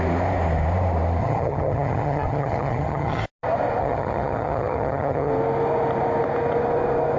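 Lada Niva engines running under load as the cars drive through deep mud: a steady low engine drone, then, after an abrupt cut about three and a half seconds in, another Niva's engine whose pitch slowly rises.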